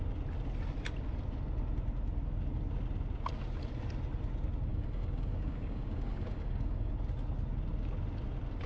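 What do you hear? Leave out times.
A fishing boat's engine running: a steady low rumble with a faint hum above it.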